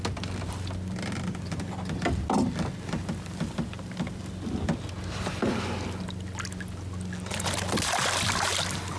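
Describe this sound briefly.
Water splashing against a boat's side as a hooked pike thrashes at the surface.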